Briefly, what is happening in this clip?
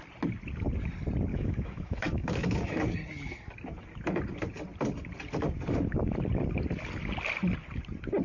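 Sea water slapping and sloshing against a fishing kayak's hull, with wind on the microphone and scattered sharp knocks.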